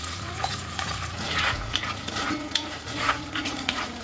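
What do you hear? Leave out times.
Soaked rice frying in melted butter in an enamelled cast-iron pot, sizzling and crackling while a wooden spoon stirs and scrapes it around the pot.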